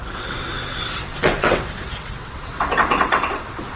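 A few faint, quick metallic clicks of steel lathe change gears being handled and meshed on the end gear train, clustered about three seconds in, over a low steady hum.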